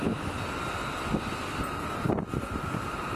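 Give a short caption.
Steady machinery hum with a constant high whine, mixed with gusting wind rush, as heard on the deck of a ship under way at sea.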